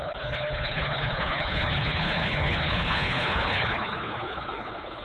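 Electric ducted fan of an E-flite F-16 70 mm RC jet whining with a steady high tone, under a rush of air over the onboard camera that swells about half a second in and eases off near the end.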